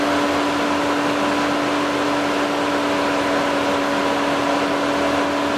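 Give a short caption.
A 2006 Volvo XC90 running: a steady mechanical hum with a few unchanging tones over a rushing noise, heard up close at the front of the car.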